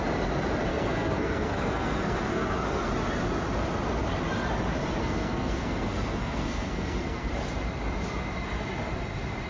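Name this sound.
subway train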